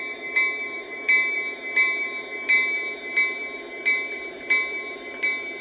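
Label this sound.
model train bell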